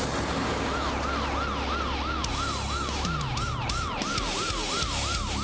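Emergency-vehicle siren in a fast yelp, a falling wail repeating about three times a second, starting about a second in, over a steady low rumble.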